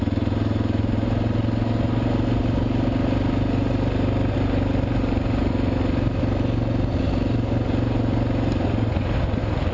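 Suzuki DR650's single-cylinder four-stroke engine running at a steady pace while the motorcycle rides along a dirt road, its pitch holding even throughout.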